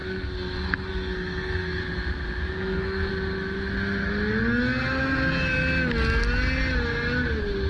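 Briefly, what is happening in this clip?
Snowmobile engine running as the sled is ridden over snow, its pitch climbing and dropping several times as the throttle is opened and eased off, with steadier low stretches between.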